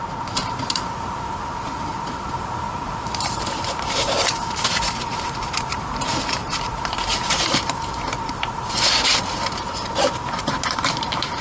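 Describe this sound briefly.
Origami paper rustling and crinkling as it is folded and creased by hand, with light scrapes and taps of a plastic pen pressing the folds; the small rustles come in scattered bursts. A faint steady high tone runs underneath.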